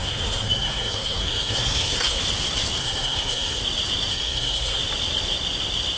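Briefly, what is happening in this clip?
Steady, high-pitched trilling of insects in forest, unbroken throughout.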